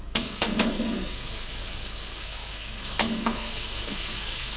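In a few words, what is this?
wok frying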